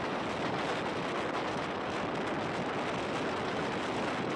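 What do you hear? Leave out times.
Steady rush of wind on the microphone mixed with the running noise of wheels on rail, from a passenger coach travelling at high speed and heard at an open door.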